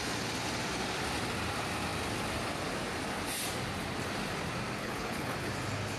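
Diesel engine of a city midibus running as it drives past and pulls away, with a short burst of air hiss about three seconds in.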